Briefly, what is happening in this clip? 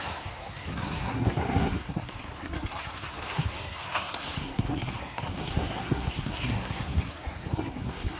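Wind buffeting the microphone in gusts, over the steady wash of choppy river water against a rocky shore.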